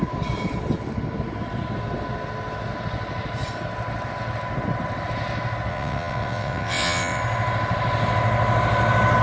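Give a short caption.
Two diesel locomotives, a Class 66 leading Class 37 D6732, run toward the listener hauling a passenger train.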